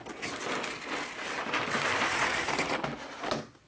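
Cardboard box sleeve being opened and a display tray slid out of it: a continuous rustling scrape of cardboard with small knocks, stopping about half a second before the end.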